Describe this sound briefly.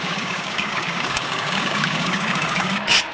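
Boat engine running steadily.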